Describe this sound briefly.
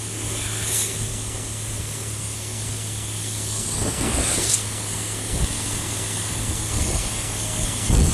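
Hino truck's diesel engine roaring steadily as it pulls a loaded container trailer uphill, heard from a motorcycle following close behind, with a low drone and wind and road rush.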